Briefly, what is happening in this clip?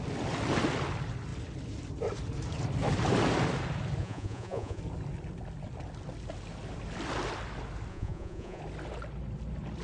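Small waves washing in over a rocky, seaweed-covered shoreline.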